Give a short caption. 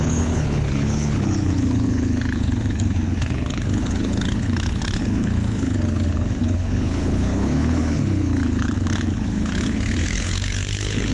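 Quad bike (ATV) engine running on and off the throttle, its pitch rising and falling again and again as the rider speeds up and slows on the trail, heard from on board the quad.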